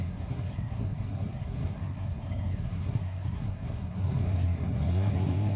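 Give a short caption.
A 1963½ Ford Galaxie's carbureted engine running as the car pulls out and drives off.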